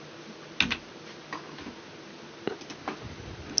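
A few faint, irregularly spaced clicks from a computer keyboard and mouse, the loudest a quick pair about a second in.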